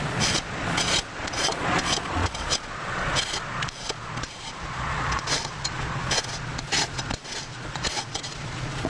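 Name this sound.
knife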